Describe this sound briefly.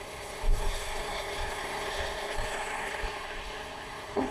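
Tomato-onion gravy sizzling in a pan on the stove as coconut milk is poured in, a steady hiss.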